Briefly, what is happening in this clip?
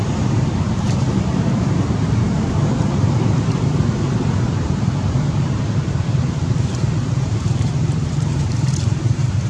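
A steady low rumbling noise throughout, with a few faint crackles of dry leaves underfoot.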